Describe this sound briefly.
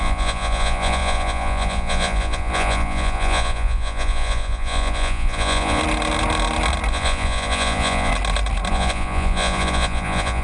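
Caterham 7 race car's engine at racing speed, heard from on board: its note climbs through each gear and drops at the gearchanges, several times, over constant wind and road noise.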